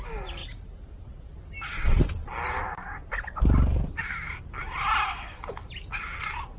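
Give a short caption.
Eurasian jay calling on and on in short, irregular bursts: gurgling, muttering and chattering notes with brief pauses between them. A few dull low thumps break in.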